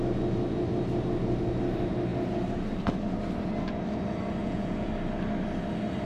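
Refrigeration condensing unit running, a steady hum of several low tones, with one sharp click about three seconds in.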